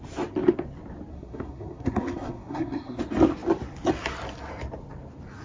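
Soft, scattered rustling and small taps of paper and cardboard packaging being handled as a gift box is opened.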